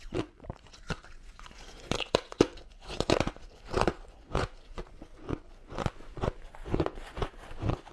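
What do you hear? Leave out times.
Ice being crunched and chewed close to a lapel microphone: a continuous run of irregular, crisp crunches.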